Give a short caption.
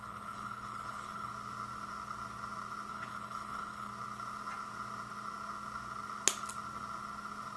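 Crunchy rolled tortilla chips snapped by hand.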